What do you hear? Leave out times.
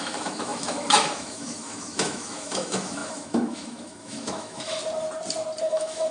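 Plastic clicks, scrapes and rattles as the mounting frame of a concealed toilet cistern's flush-plate opening is unclipped and worked loose by hand.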